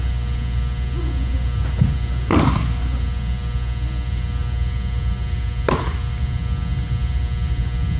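A pitched baseball smacks into the catcher's mitt once, sharply, about two and a half seconds in, with a short echo from the large indoor hall; a softer smack follows about six seconds in as the ball is caught again on the return throw. A steady electrical hum runs underneath.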